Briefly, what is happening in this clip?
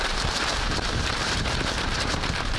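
Strong windstorm gusts buffeting the microphone as a heavy low rumble.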